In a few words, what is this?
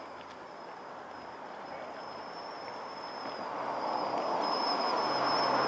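vehicle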